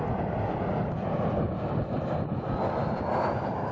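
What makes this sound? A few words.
airplane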